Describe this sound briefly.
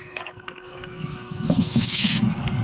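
Vehicle cabin noise while driving slowly over a rough dirt driveway.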